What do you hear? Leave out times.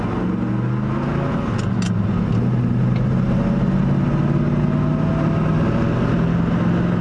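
1970 Ford F-250 Highboy pickup's engine heard from inside the cab, rising in pitch as the truck picks up speed.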